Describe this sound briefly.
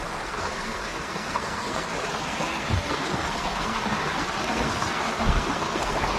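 Shallow creek running low over stones, a steady trickling rush of water.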